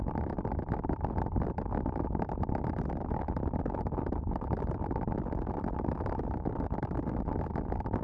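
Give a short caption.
Steady wind noise on an action camera's microphone as a mountain bike rides a gravel road at about 30 km/h, with tyres rolling on loose gravel underneath. A steady tone just under 1 kHz runs through it.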